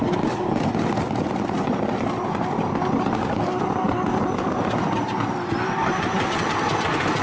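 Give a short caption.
Turbocharged drift car's engine held at high revs while its rear tyres spin and squeal in a smoky slide.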